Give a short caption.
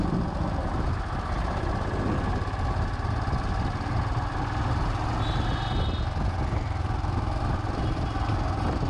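Royal Enfield Himalayan's single-cylinder engine running steadily while riding slowly through city traffic, picked up by a chest-mounted action camera's built-in microphone. A few short high beeps sound now and then over it.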